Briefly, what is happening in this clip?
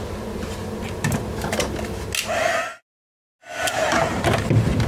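Scattered small taps and clicks from handling things on a craft desk over a faint steady hum.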